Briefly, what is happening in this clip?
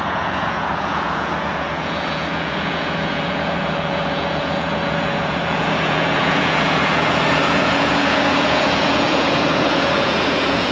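Diesel engine of a semi-truck pulling two tanker trailers up a steep mountain grade, labouring in a steady heavy drone over tyre noise.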